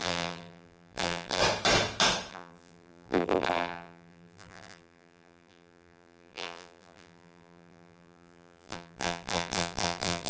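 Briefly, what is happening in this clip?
Small hammer tapping a steel pin punch against the pins of an antique single-shot pistol's frame held in a vise.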